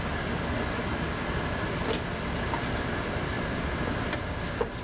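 Interior of a LiAZ 5292.22 diesel city bus under way: steady engine and road rumble, with a few light rattles and clicks from the cabin fittings, the sharpest near the end.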